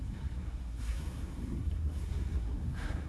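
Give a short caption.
A man breathing hard from exertion while holding a wall sit.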